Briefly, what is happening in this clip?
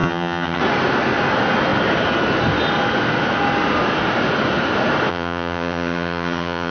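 Steady, distant city traffic din heard from high above the streets.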